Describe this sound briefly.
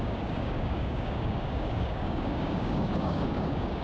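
Steady wind rushing over the microphone of a skier's camera moving downhill, mixed with the hiss of skis sliding on groomed snow.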